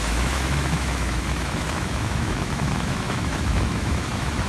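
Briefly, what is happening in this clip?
Heavy rain falling steadily on a flooded street, with a car driving past close by through the standing water, its engine and tyres rumbling low and water splashing.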